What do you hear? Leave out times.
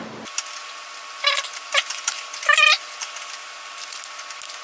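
Phillips screwdriver loosening the small screws of a motherboard's M.2 heatsink: faint scattered clicks and a few short squeaks.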